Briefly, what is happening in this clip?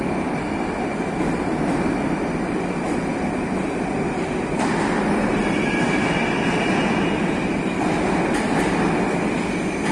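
Moscow Metro train arriving at an underground platform.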